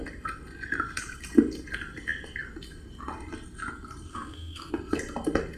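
Children chewing sweets, with scattered soft mouth clicks over a steady low background hum.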